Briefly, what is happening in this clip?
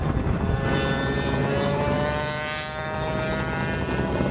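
Gas Go-ped's small two-stroke engine buzzing under way.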